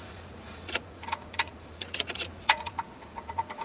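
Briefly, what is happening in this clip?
Screwdriver work and handling on the metal bottom plate of a Renegade REN1800 car amplifier as its screws are taken out: irregular light clicks and ticks.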